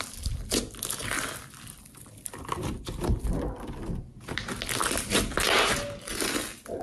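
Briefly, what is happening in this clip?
Orange glitter slime with foam beads being squeezed and kneaded by hand. It gives dense, irregular crackling and squishing in uneven clusters as it is pressed and folded.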